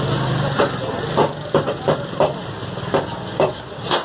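Butchering in progress: about eight sharp, irregular knocks of a blade striking meat, bone and a chopping block.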